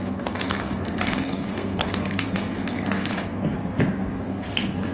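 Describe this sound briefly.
Plastic zipper bags crinkling and crackling irregularly as they are handled, clay being packed into one and taken out of another. A steady low hum runs underneath.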